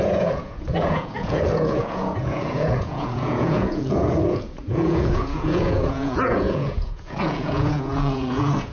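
Dogs growling in repeated spells while tugging on a plush toy: play growling in a game of tug-of-war.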